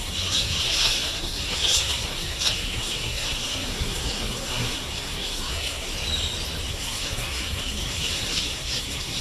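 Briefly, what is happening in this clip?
A large flock of birds calling all at once, a continuous busy chatter of many short overlapping calls, over a steady low background rumble.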